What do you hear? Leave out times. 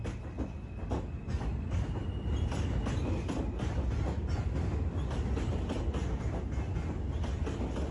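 New York City subway train pulling out of an elevated station. Its motors give a whine that rises a little as it gets going.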